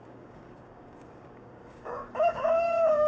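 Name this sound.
rooster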